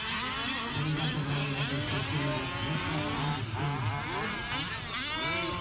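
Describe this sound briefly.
Several 1/5-scale gas RC cars' small two-stroke engines racing, revving up and down over and over, their pitch rising and falling as they speed up and slow down around the track.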